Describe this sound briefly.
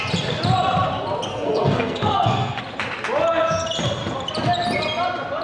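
Floorball play in a reverberant sports hall: voices of players and spectators calling out, with frequent sharp clacks of sticks and the plastic ball on the floor and boards.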